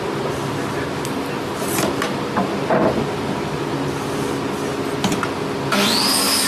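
Hand tools handled on pine boards while marking out: an aluminium speed square and a pencil knock and scrape on the wood a few times, then a louder scratchy hiss lasting about two seconds near the end. A steady machine hum runs underneath.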